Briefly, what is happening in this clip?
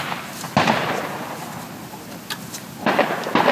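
Shotgun firing at a clay target.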